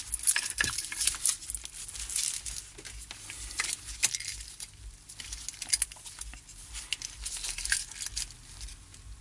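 Crinkling, tearing and scattered small clicks: a small AC-adapter power transformer, burnt out and open on one winding, being picked apart by hand to reach the thermal fuse buried in its windings.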